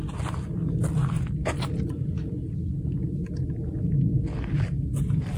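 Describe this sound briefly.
Footsteps crunching on a dry dirt trail at a slow walk, irregular short steps throughout, over a steady low rumble.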